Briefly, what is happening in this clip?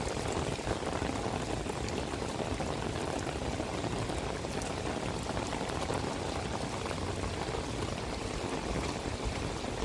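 Heavy summer downpour falling on a paved street: a steady, dense hiss of rain splashing on the wet pavement.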